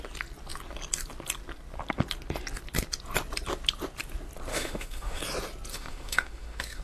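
Close-miked eating sounds: a person chewing and biting a sauce-coated, meat-stuffed fried food, with many short wet crackles and smacks.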